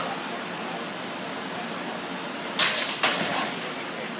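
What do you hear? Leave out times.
Plastics machinery running with a steady noisy hiss.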